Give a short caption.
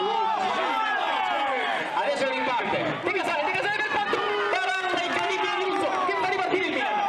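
Many voices of spectators and players talking and shouting over one another, with no single clear speaker. A few sharp knocks come in the later part.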